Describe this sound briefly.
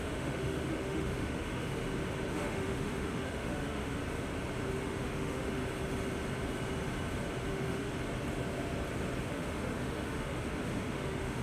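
Steady hum and hiss of factory machinery and ventilation in a large workshop hall.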